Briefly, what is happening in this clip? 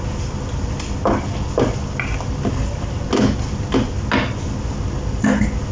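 Wooden spatula knocking and scraping against a metal wok while shrimp in thick sauce are stirred: about eight irregular knocks.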